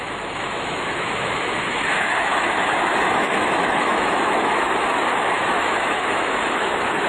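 Sea surf washing as a steady rushing noise, swelling from about one and a half seconds in and slowly easing again.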